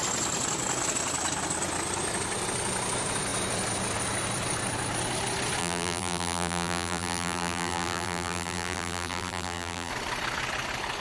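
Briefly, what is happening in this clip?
English Electric Class 40 diesel locomotive D213 passing close by under power.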